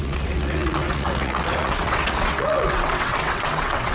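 A quiet pause: faint room noise in a large hall, with a few faint, brief voice sounds.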